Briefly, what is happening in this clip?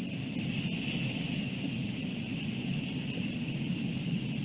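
Steady low wind rumble with a fainter higher hiss on an outdoor camera microphone, unchanging throughout.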